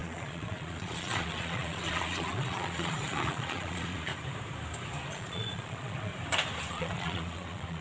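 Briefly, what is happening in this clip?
Steady low rumble of street traffic.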